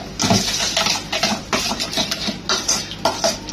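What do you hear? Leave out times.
Metal spoon stirring a thick marinade in a stainless steel bowl, scraping and clinking against the bowl's sides in an irregular run.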